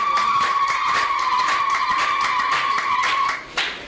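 A woman ululating into a handheld microphone over a PA: one long, high trill held at a nearly steady pitch, cutting off shortly before the end.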